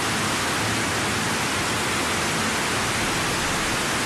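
Steady, even hiss with no distinct events, like loud rushing noise across the whole range.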